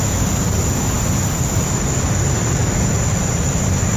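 Steady outdoor background: a low rumble and even hiss with a thin, steady high-pitched tone.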